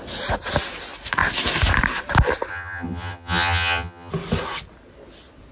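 Rustling and scraping handling noises close to the microphone, broken by small clicks and one sharp, loud click a little before the middle; the sound stops abruptly about four and a half seconds in.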